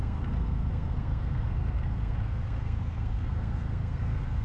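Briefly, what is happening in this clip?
2022 Honda Grom's 124 cc single-cylinder engine running under way, with heavy wind rumble on the microphone.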